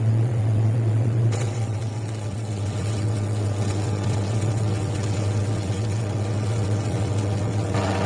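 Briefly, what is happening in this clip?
TIG welding arc buzzing steadily as cracks in a 1979 Bass Tracker's aluminum hull ribs are welded up.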